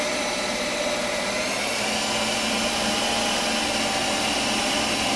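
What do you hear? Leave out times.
Ninja Creami ice cream maker running its re-spin cycle, its motor-driven blade spinning through a pint of frozen ice cream base with a steady mechanical whir.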